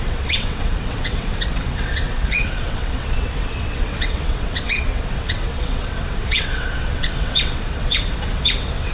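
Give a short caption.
Ochre-bellied flycatcher (abre-asa) calling.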